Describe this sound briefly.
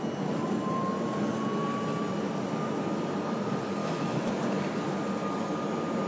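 New York City subway train running underground, heard from inside the car: a steady rumble and rattle of wheels on rail.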